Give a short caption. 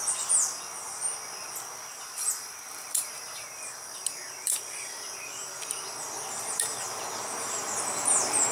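Insects and birds chirping over a steady high insect drone.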